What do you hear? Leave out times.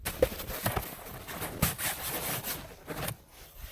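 Boots crunching in deep-frozen snow in an irregular run of crisp steps, with rustling as a foam sleeping mat is carried.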